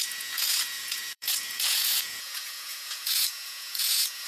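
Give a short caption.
Stick welding arc crackling in many short bursts as tack welds are struck on square metal tubing, each burst starting and stopping abruptly. A faint steady high tone runs underneath.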